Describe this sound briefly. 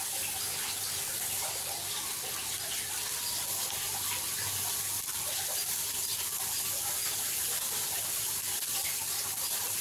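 Turkey breast sizzling on a grill over glowing hardwood charcoal: a steady hiss with small scattered crackles.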